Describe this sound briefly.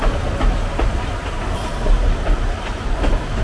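Narrow-gauge forest railway train running along the track: a steady low rumble of wheels on rails, with a thin steady high squeal.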